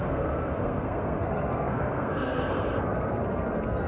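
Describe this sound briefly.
McDonnell Douglas MD-11 trijet's engines running loud with a steady rumble as the jet rolls out just after touchdown.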